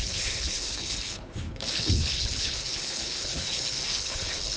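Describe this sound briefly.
Fishing reel's ratchet clicking so fast it runs into a buzz, in three stretches.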